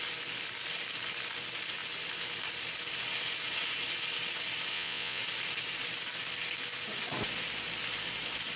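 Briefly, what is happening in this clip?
Two New York strip steaks and chopped garlic sizzling steadily in a hot pan, with a few faint clicks.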